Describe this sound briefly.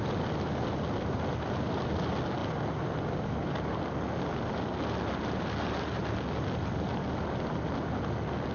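Vehicle travelling steadily at road speed: an even, unbroken rush of engine and tyre noise with a low hum beneath it.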